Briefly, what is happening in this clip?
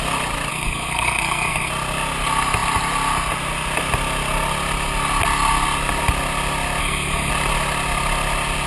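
Off-road motorcycle engine running steadily while riding a dirt trail.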